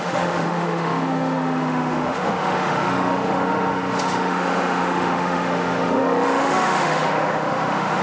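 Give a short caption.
Audi RS4 with an aftermarket Tubi exhaust, heard from inside the cabin while driving: a continuous engine and exhaust note whose pitch rises and falls as the car accelerates and eases off, with a few louder, harsher surges.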